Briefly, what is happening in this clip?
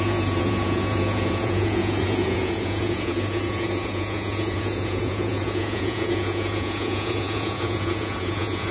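Large CNC lathe running with a grooved steel roll turning in it: a steady machine hum with a low drone and a faint higher whine that comes and goes.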